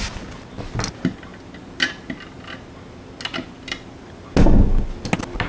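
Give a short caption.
Small plastic LEGO pieces handled with metal tweezers and pressed together by hand on a tabletop: irregular clicks, taps and knocks.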